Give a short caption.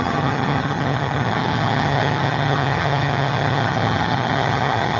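Burner of a 1946 Coleman 530 pressurized liquid-fuel stove running with a steady hiss, fully warmed up and burning a blue flame.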